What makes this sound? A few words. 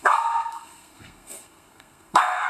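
dog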